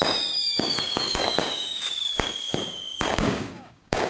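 16-shot Kalimbo firework battery firing: a long, slowly falling whistle over a rapid run of sharp cracks, then a single loud bang about four seconds in.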